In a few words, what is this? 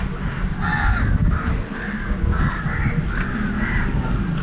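crow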